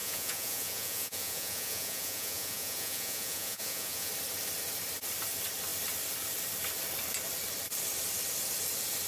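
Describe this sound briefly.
Sliced chicken, onion and vegetables sizzling steadily in a frying pan as they are stir-fried with a wooden spatula and chopsticks.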